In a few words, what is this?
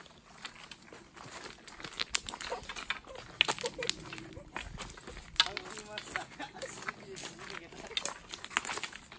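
bell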